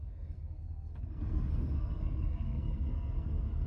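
Van engine and road noise heard from inside the cabin while driving: a steady low rumble that gets louder about a second in.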